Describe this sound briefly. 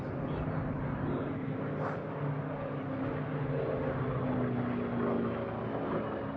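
Curtiss piston-engined warbird fighters flying overhead.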